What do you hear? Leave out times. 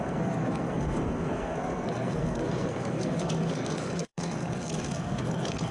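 Large Ro-Ro passenger car ferry under way close by: a steady low engine drone under a rushing hiss.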